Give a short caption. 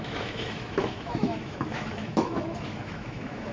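Tennis balls struck by rackets on a clay court: sharp pops at irregular spacing.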